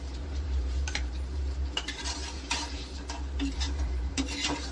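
Steel spatula scraping and clicking against a metal kadai while cornflour slurry is stirred into thick chilli sauce, the clicks coming irregularly and more often near the end. A steady low hum runs underneath.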